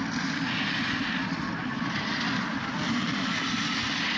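Hiss of an alpine snowboard's edge scraping over packed snow as it carves turns, swelling twice, loudest near the end.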